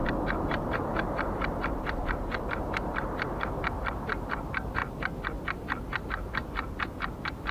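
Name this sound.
ticking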